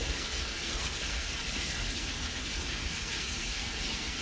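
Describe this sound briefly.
Simulated thunderstorm: a steady rain-like hiss.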